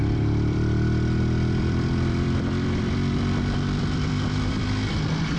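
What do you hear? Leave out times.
IZh Planeta 4 motorcycle's single-cylinder two-stroke engine under way.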